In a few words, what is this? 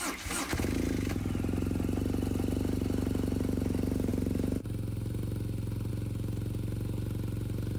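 motorcycle engine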